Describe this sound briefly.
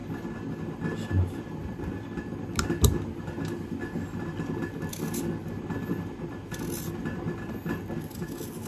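A steady low mechanical hum with a few short knocks and scrapes of a knife on a cutting board as vegetables are trimmed.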